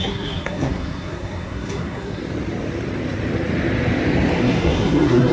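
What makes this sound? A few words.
engine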